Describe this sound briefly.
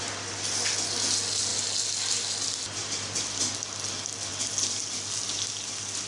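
Restaurant kitchen ambience: food sizzling on a hot flat-top griddle, over a steady low hum, with scattered clicks and clinks.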